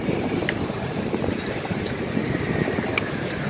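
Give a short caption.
Steady rumble of traffic, with a few light clinks of a metal spoon and fork against a plastic plate as a salad is mixed.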